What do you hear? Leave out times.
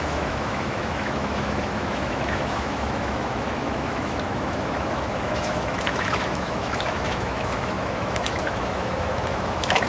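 Creek water flowing steadily around a wading angler, with a few short splashes from a hooked trout thrashing at the surface.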